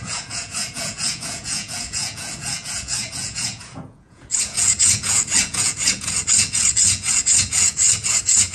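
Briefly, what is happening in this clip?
Scattered knocks and scrapes of a knife and a beef hoof on a wooden chopping block, one briefly ringing.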